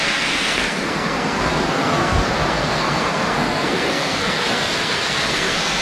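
Steady rushing of water at a cave's mouth, an even noise without breaks, with a light low bump about two seconds in.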